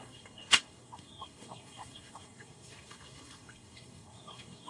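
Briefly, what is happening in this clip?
Chickens clucking, with a few sharp knocks.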